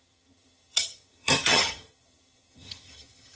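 Scissors snipping through sewing thread: a short click about a second in, then two sharp clacks in quick succession, the loudest sounds, followed by faint rustling of the fabric.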